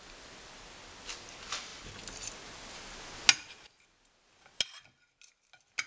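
Metal kitchen tongs clicking against a ceramic plate while picking up pieces of browned chicken: scattered light clicks, with a sharp clack a little before three and a half seconds in and another about four and a half seconds in. A steady hiss drops away about three and a half seconds in.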